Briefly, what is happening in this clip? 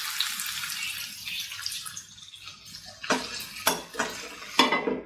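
Chopped onion and garlic sizzling in hot oil in a nonstick pan.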